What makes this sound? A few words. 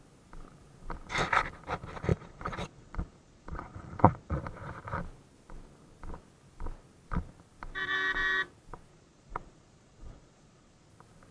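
motorcycle horn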